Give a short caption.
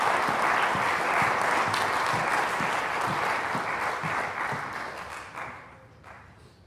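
Audience applauding.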